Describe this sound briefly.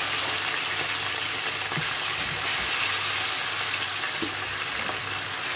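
Chicken pieces sizzling steadily as they brown in hot oil in a frying pan, with a few faint clicks scattered through.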